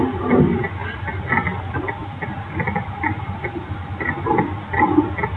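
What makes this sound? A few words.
mouse scroll wheel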